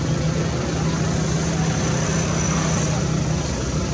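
An engine running steadily at idle: a constant low hum under a loud, even hiss.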